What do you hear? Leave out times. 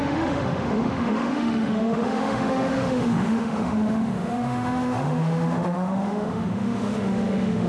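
Several sedan race cars running flat out on a dirt speedway oval, their engines revving up and down with several pitches overlapping.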